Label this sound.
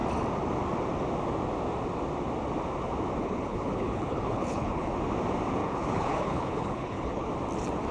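ocean surf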